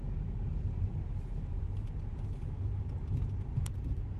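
Car driving slowly, heard from inside the cabin: a steady low rumble of engine and tyres. A light click comes about four seconds in.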